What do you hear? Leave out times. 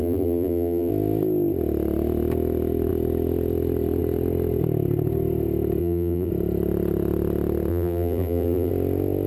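Kawasaki KLX110's small four-stroke single-cylinder engine running under way, its pitch rising and falling with the throttle.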